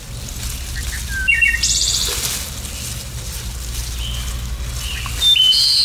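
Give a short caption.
Songbirds chirping and calling in a few short spells.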